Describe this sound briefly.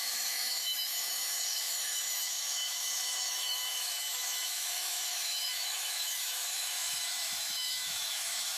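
Chainsaw running steadily while cutting into a wooden board, removing the outer edge material down to the depth of the letters.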